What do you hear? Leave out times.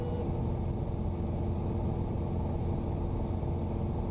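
Piper Arrow's four-cylinder Lycoming engine and propeller running steadily in flight, a constant drone during a low approach over a runway.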